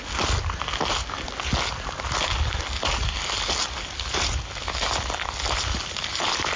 Walking on a back road in rural Vermont.